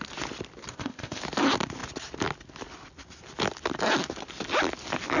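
Zipper of a fabric first-aid kit pouch being pulled in several short strokes as the kit is zipped shut.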